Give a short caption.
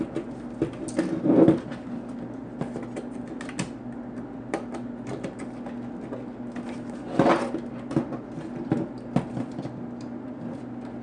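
Plastic case parts of a Compaq NX7400 laptop clicking, creaking and knocking irregularly as they are pried and pulled apart by hand, over a steady low hum.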